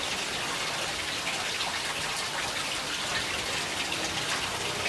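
Small garden fountain's water splashing and trickling steadily.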